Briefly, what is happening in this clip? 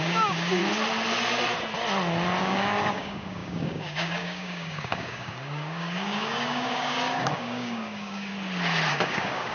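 Mitsubishi Lancer Evo IX's turbocharged four-cylinder engine driven hard, revving up and dropping back again and again, with abrupt breaks at gear changes and lifts off the throttle.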